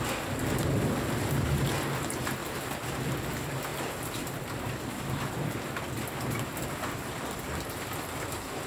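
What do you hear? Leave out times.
Steady heavy rain falling.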